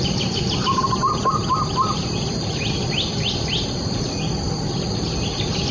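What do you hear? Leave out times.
Steady high-pitched insect chorus.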